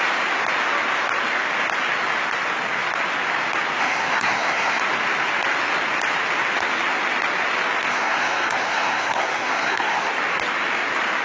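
Large audience applauding steadily, with one person's sharp, evenly spaced claps close to the microphone, about one and a half a second, stopping about ten seconds in. Near the end a louder swell of crowd noise comes in.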